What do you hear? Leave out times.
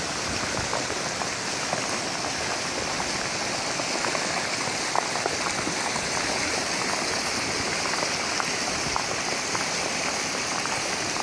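Flash-flood water rushing down a sandy river channel: a steady rush with many small clicks of rocks knocking together as the flood carries them along the bed.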